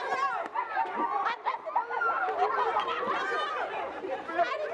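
Several people's voices shouting and chattering over one another, loud and continuous, with no single clear speaker.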